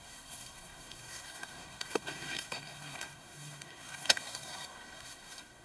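Light rustling of artificial flowers and plastic flower pots being handled and set down at a headstone, with a few sharp clicks, the loudest about two-thirds of the way through.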